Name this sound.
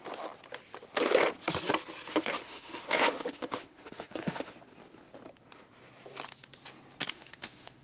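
packaging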